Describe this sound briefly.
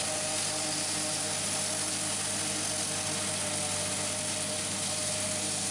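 John Deere 4055 six-cylinder diesel tractor running steadily under load, with the New Holland FP230 forage harvester's cutterhead and blower spinning as it chops corn for silage: a constant engine hum over a steady rushing hiss.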